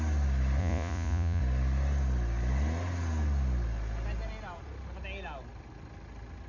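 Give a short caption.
Hyundai Santa Fe engine idling and being revved in repeated throttle blips, in two runs of about three rises and falls each, a quarter of a minute apart. The revving is done to check the alternator's charging output on a battery tester.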